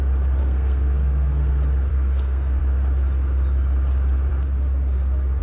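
Low, steady drone of a boat's engine, heard from on board as the boat moves along, with a faint hum in the first couple of seconds.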